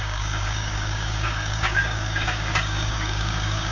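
Tractor engine running steadily under load while ploughing a furrow: a low drone with scattered light clicks and ticks.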